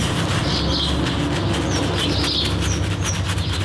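A paintbrush scrubbing paint onto a rough sandstone frame in quick short strokes, while small birds chirp now and then in the background.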